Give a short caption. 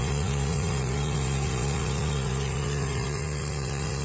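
Portable electric tyre compressor running steadily while it inflates a car tyre. It gives a constant mechanical hum with no change in pitch, and the tyre is nearing its required pressure.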